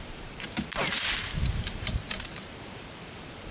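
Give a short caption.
Shots from two .22 LR bolt-action rifles, a Savage B22 Precision and a Vudoo V22, fired at irregular intervals.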